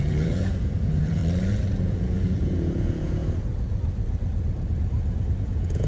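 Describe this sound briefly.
A quad's engine running steadily at low revs.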